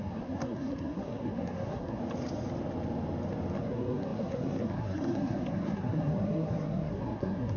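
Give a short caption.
Car driving at low speed, heard from inside the cabin: steady engine and road noise with a few small knocks.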